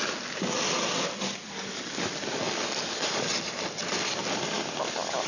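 A paper towel rustling and wiping across a wooden tabletop, mopping up spilled slime activator. It is loudest for a moment about a second in, then goes on as softer rubbing and rustling.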